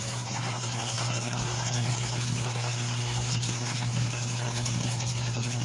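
Automatic washing machine, rewired to analog timers, running its spin cycle: a steady low motor hum under an even rushing noise from the spinning tub.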